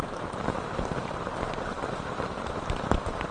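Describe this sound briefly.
Steady rain falling on a tent and tarp, with scattered sharp taps of single drops.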